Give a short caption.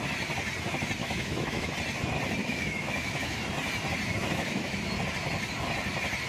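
Indian Railways express passenger train hauled by a WAP-7 electric locomotive passing close by at speed.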